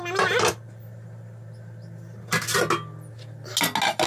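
Glass pot lid with a metal rim clinking and knocking against the rim of a wok as it is put on and adjusted, in three short bursts: at the start, around two and a half seconds in, and near the end. A steady low hum runs underneath.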